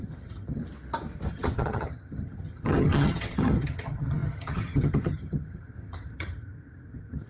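Louvered bifold closet doors being handled and pushed shut: a series of knocks and clicks, with the loudest clatter about two and a half seconds in.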